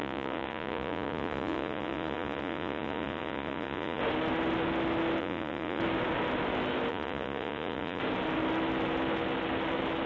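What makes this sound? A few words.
snowmobile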